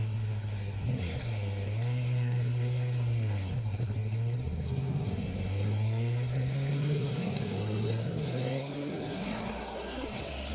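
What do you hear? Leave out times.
1986 Honda VFR750's gear-driven-cam V4 engine pulling away at low revs. The revs briefly rise and fall.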